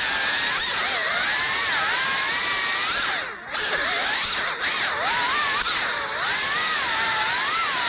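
FPV drone's brushless motors whining, the pitch swooping up and down as the throttle changes, with a few brief dips in loudness near the middle.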